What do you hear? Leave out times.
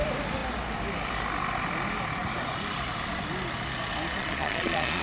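Road traffic: a car driving past on the road, over a steady low rumble.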